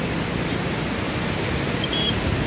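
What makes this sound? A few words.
river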